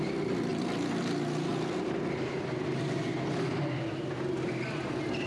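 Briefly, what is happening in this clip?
Engine of a small go-kart running steadily as it drives round the wooden wall of a Wall of Death.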